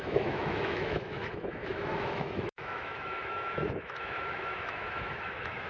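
Jet airliner engines: a twin-jet airliner climbing away after take-off, with a steady engine rumble. About three seconds in the sound cuts abruptly to a quieter twin-jet airliner on approach, its engines carrying a thin steady whine.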